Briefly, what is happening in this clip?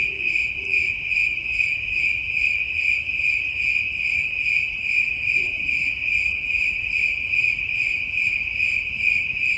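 Night-singing insects in full chorus.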